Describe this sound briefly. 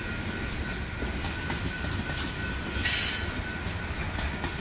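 Freight train's tank cars and covered hoppers rolling past close by: a steady heavy rumble of steel wheels on rail, with a faint steady high whine throughout.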